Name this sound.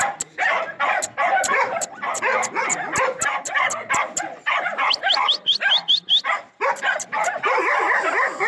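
dog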